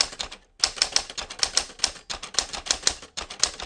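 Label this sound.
typewriter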